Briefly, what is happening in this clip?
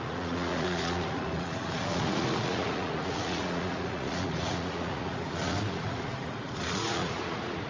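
Monster truck engine revving as the truck drives and turns on the dirt.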